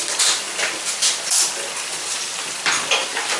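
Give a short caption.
Sparse, quiet clicks and taps from a free-improvisation ensemble playing very softly.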